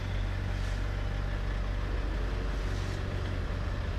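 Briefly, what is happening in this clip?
Heavy dump truck's diesel engine running close by, a steady low rumble as the truck moves slowly.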